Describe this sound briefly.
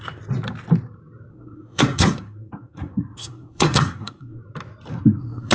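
Brad nailer firing nails into wooden molding.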